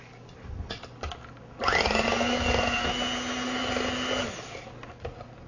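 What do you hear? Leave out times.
Electric blender run in two bursts while mixing muffin batter.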